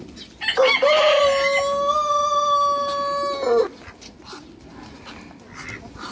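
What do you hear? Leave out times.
Roosters crowing.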